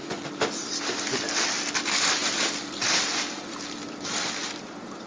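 Clear plastic sterile microscope drape crinkling and rustling as it is handled and rolled up, in several uneven rustles that are loudest around the middle, over a faint steady hum.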